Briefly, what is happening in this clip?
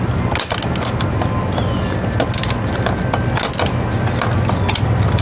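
Socket ratchet wrench clicking in short, irregular runs as a nut is backed off a bolt, with light metal clinks of the tools against the steel handle brace.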